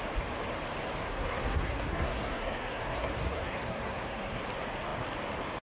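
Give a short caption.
Shallow mountain river flowing over stones, a steady soft rushing of water.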